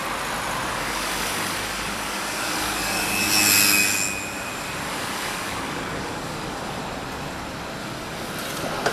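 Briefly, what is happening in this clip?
Street traffic noise.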